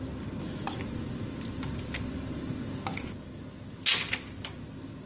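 Spoon and saucepan knocking against aluminium foil trays as food is spooned into them: a few light clicks, then one sharp clack about four seconds in.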